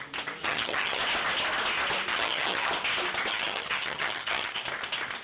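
A small room of people applauding, a dense patter of many hands clapping that swells in within the first second and tails off near the end.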